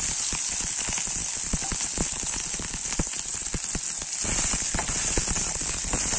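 Sliced onions sizzling loudly in hot oil in a steel kadai, the hiss jumping up at once as they are tipped in. Scattered crackles and clicks, with a steel ladle scraping as the onions are stirred.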